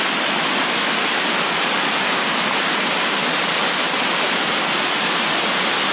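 Shallow river running over stones: a steady, even rush of water.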